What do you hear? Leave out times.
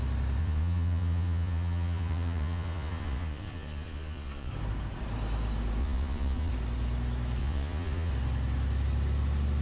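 Semi truck's diesel engine running steadily on the road.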